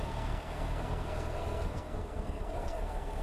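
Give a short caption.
BMW R 1300 GS boxer-twin engine running at road speed, heard on board over wind and wet-road tyre noise, with a thin steady whine.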